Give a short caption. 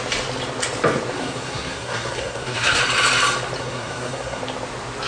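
Insulated stainless-steel water bottle being handled and drunk from.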